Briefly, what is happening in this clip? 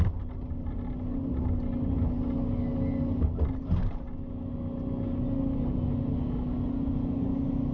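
Doosan excavator's diesel engine running steadily under work, heard from inside the cab.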